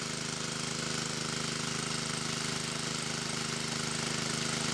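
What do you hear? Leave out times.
Water pump's engine running steadily at constant speed, an even mechanical drone that does not change.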